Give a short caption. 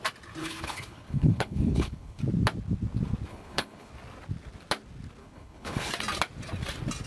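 Iron digging bars and picks striking rock and packed earth in the bottom of a hand-dug well.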